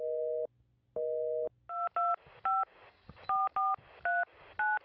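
Phone line cutting out with two beeps of a busy/disconnect tone, the sign of a dropped call, then about seven touch-tone keypad beeps as a number is dialled.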